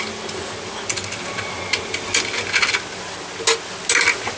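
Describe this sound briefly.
Small metal parts handled and fitted by hand: scattered light metallic clicks and ticks.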